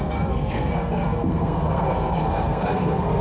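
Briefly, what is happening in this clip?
Jakarta MRT train running on its elevated track, heard from inside the carriage: a steady rumble of wheels on rail with a running hum.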